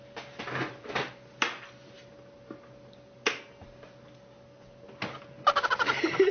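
A few sharp clicks from the crank of a Pie Face game, with a louder snap about five seconds in as the spring-loaded hand flips up, then loud rapid laughter.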